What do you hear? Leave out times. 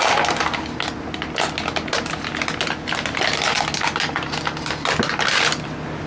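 Parchment paper crinkling and rustling in irregular bursts, with a knife scraping along the inside of a metal baking pan, as a baked brownie is loosened and lifted out on its paper liner.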